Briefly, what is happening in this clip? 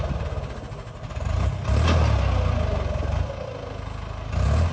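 Turbocharged diesel engine of a Ford 6610 tractor working under load as it pulls a disc plough through soil.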